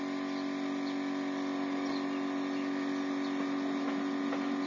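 Electric motor of foam-concrete block-making equipment running with a steady, even hum at a constant pitch.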